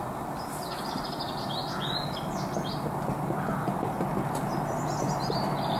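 Low rumble of an approaching Class 66 diesel freight locomotive, slowly growing louder. A small bird sings two short twittering phrases over it, about half a second in and again near the end.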